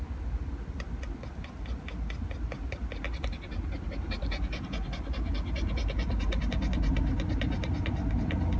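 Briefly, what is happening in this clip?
Small dog panting in a fast, steady rhythm, over the low steady rumble of the car it is sitting in.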